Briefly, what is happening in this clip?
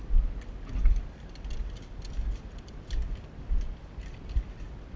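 Footsteps on a dirt trail in a steady walking rhythm, with the light metal clinking and jangling of zipline harness carabiners and gear.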